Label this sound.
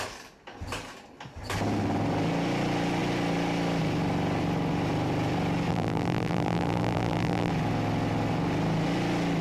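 motorcycle engine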